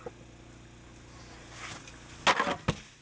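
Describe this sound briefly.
A snowskate striking down hard on the handrail setup: a loud sharp impact with a short rattle.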